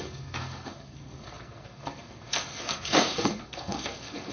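Light clicks, knocks and rustles of wooden marking gauges and their packaging being handled and set down, with a sharp click about two and a half seconds in followed by a short cluster of knocks.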